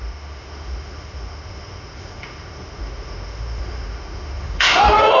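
A steady, thin, high-pitched trill or whine throughout. About four and a half seconds in, a loud, sudden kiai shout from a kendo kata practitioner, held for about a second.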